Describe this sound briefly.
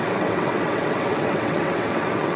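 A metal lathe running, with a strip of Scotch-Brite-type nonwoven abrasive held against the spinning cast bearing cap, giving a steady sanding hiss over the motor's running sound.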